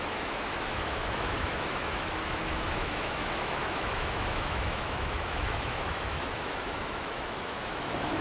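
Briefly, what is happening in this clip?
Steady rushing of surf and moving water at a beach.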